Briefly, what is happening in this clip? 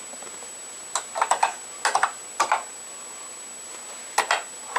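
Typing on a BBC Micro Model B keyboard: short runs of key clicks, a few keystrokes at a time with pauses between them.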